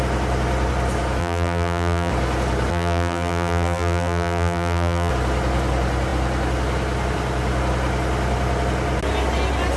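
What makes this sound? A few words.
boat engine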